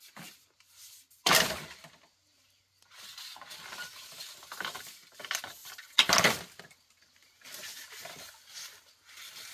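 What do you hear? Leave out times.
Cut green bamboo poles being dragged through brush and laid on a pile: hollow wooden knocks and clatters as poles strike each other, several of them sharp and loud, with rustling of leaves and stalks in between.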